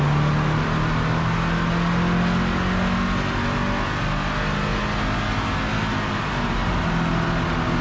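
Subaru FB25 2.5-litre flat-four running hard on a chassis dyno through a CVT, its note holding a nearly steady pitch rather than climbing. Under it runs a loud, even rush of air and roller noise.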